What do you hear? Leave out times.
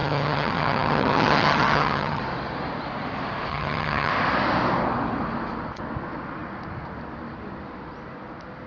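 Cars passing on a road.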